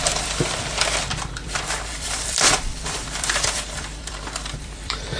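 Soft rustling and crumpling of paper packing as hands dig through it, with one sharp click about two and a half seconds in.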